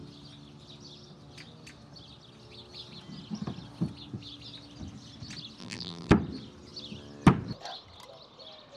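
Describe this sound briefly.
Birds chirping throughout over a steady low hum.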